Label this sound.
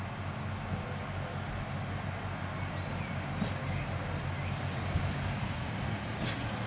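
diesel railcar engine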